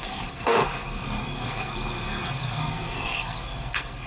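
A mouthful of noodles slurped up once, short and sharp about a second in, with a quick falling pitch, followed by a low steady hum.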